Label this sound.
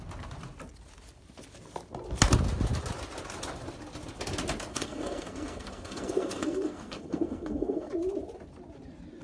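pigeon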